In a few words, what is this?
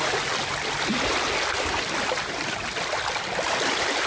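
waves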